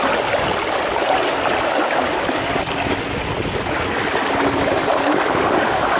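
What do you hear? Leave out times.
Rushing, splashing water from the wake and hull of a small boat under way. The boat is driven fast by an electric trolling motor made for 24 V and run on 36 V. It is a steady wash with no engine note of its own.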